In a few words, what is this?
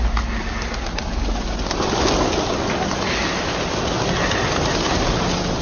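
pigeons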